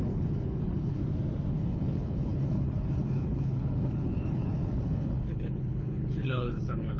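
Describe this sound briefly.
Chevrolet Camaro engine breathing through Speed Engineering long-tube headers, heard from inside the cabin, pulling hard at part throttle.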